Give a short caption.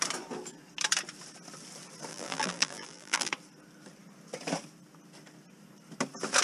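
Metal wire shelving and bags of plastic bottles being shifted and packed into a full vehicle cargo area: clattering, knocks and crinkling in uneven bursts.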